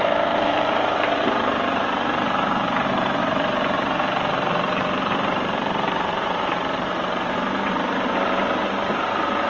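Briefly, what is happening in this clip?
Mamod single-cylinder live steam engine running steadily, driving a Meccano-built toy train along brass G-scale track.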